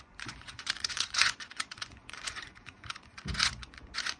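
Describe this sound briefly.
A 4x4 Rubik's cube being turned by hand.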